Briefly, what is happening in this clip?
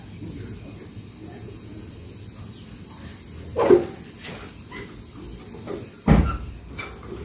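Scattered clanks and knocks of hand tools and metal parts as a Cub Cadet 126 garden tractor is worked on by hand.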